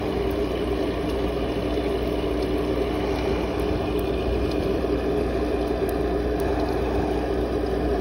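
Aquarium air pump humming steadily through clear airline tubing into the hatching bowl, with a faint gurgle of water.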